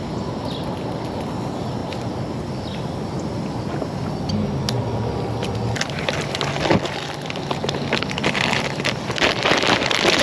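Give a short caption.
Crinkling and rustling of plastic lure packaging and fishing gear being handled, with scattered sharp clicks and knocks.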